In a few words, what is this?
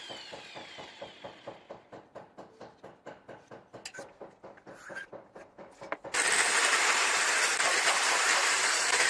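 angle grinder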